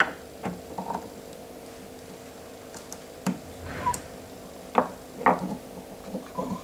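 Scattered clicks and light knocks of small metal parts and tools being handled on a wooden bench as a shaft coupler is fitted onto a stepper motor's shaft, over a faint steady hum.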